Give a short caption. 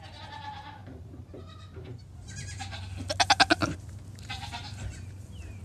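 Goat kids bleating again and again in high, wavering calls, mostly short.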